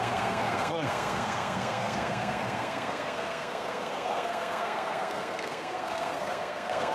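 Ice hockey arena crowd noise: a steady din from the stands that eases slightly, with a short exclamation from a voice about half a second in.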